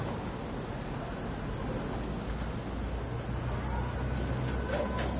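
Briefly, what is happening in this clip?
Fuel tanker truck (tractor unit with tank trailer) driving past.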